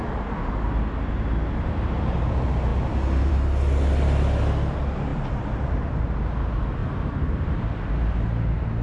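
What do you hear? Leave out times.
Road traffic on a busy street: cars passing steadily.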